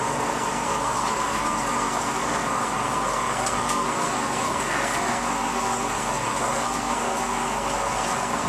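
Aquarium equipment running: a steady hum and hiss, with air bubbling in the tank.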